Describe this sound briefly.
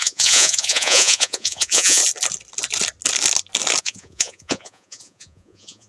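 Foil wrapper of a Bowman Chrome baseball card pack being torn open and crinkled by hand.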